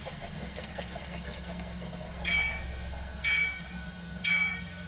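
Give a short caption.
Garden-railway model train rolling along its track, heard from on board.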